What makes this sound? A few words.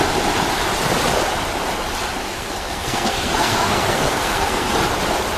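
ocean waves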